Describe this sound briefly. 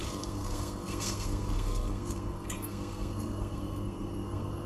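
Metal knife and fork on a ceramic plate while cutting a soft chocolate gelatin dessert.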